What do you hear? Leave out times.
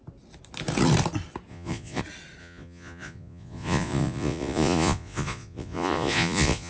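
Packing tape and cardboard on a parcel being slit and torn open with a hand-held shard of glass: several rasping, tearing bursts.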